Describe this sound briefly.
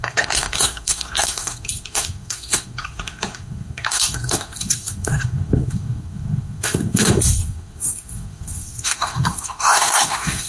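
Crinkling and tearing of plastic seasoning packets, and chopsticks mixing sauce through soupless instant ramen noodles in a bowl, in a run of crackly, rustling bursts.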